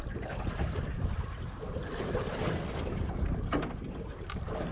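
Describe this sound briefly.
Wind buffeting the microphone on a small boat at open sea, a steady low rumble, with a few short clicks and knocks scattered through.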